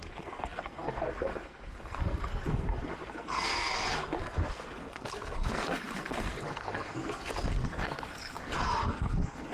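Kayak paddling on a river: paddle blades dipping and swishing through the water, with two louder swishes about four and nine seconds in, over a rumble of wind on the microphone.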